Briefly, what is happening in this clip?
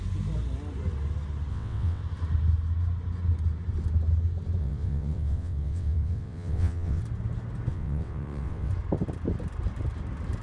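Car engine and road rumble heard inside the cabin while driving, with scattered clicks.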